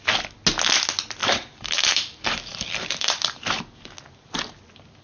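Thick, jiggly purple clear slime squeezed and pressed flat by hand, giving an uneven series of short, sticky squishing sounds that thin out near the end.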